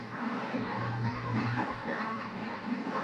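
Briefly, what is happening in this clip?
Low background noise picked up by a participant's open microphone on an online-meeting call, with faint indistinct room sounds and no clear words.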